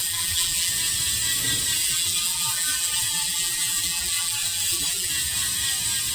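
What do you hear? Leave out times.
Elite RD07 rear hub freewheel buzzing as the spun rear wheel coasts.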